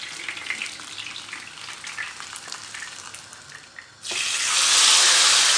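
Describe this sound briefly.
Food frying in hot oil in a pan, a steady sizzle that eases off for a while.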